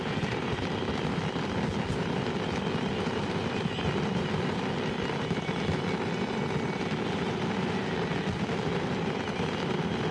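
Fireworks finale barrage: a great many aerial shells bursting so close together that they merge into one loud, steady, dense rumble.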